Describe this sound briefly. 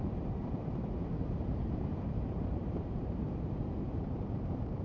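A Honda CB500X's parallel-twin engine running at a steady cruise, with wind rushing over the microphone of the rider's camera.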